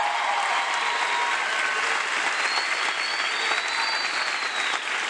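Theatre audience applauding steadily, with a few voices cheering over the clapping.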